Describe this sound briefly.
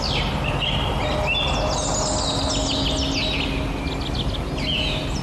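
Songbirds singing and calling throughout, many short chirps and trills, over a quiet steady outdoor rumble.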